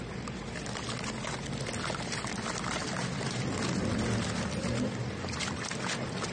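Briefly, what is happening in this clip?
Soft, dusty cement chunks snapped and crumbled by hand, sped up to double speed: a dense run of irregular crackling crunches and sharp snaps, with crumbs trickling and pattering down between them.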